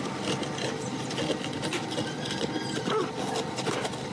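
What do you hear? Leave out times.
Scratchy rubbing and scraping of hand work on fresh cement render, with many small clicks and taps.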